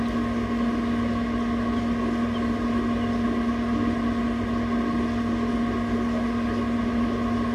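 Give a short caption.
Egg incubator running with a steady electric hum, one low tone and a few fainter higher ones, unchanging throughout.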